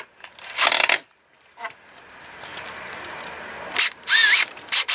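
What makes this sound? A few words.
drill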